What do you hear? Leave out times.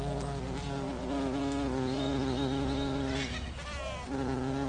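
A flying insect buzzing close by in a steady droning hum, breaking off and starting again several times.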